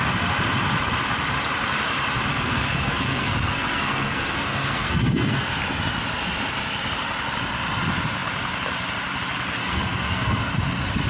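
Diesel engines of two Kubota M6040SU tractors running steadily under load as they push soil with front blades, with a brief low thump about halfway through.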